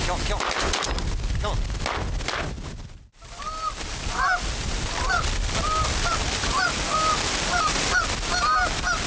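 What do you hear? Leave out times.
Canada geese honking, many short calls repeated over and over, over heavy wind rumble on the microphone.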